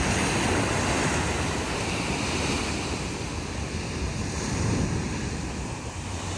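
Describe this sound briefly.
Small ocean waves breaking and washing up a sandy beach, the surf swelling and easing in long surges with short lulls between them.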